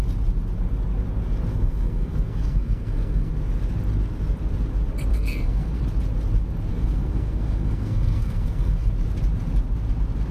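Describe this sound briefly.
Inside a moving car: a steady low rumble of tyre, road and engine noise while driving on a rough paved road.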